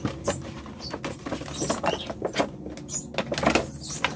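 Thin plastic panels of a DIY shoe rack being handled and folded: crinkling rustles with many sharp clicks and snaps.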